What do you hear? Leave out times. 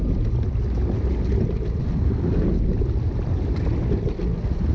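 Steady wind rumble on the microphone of a camera on a moving rowing shell, over the rush of water along the hull.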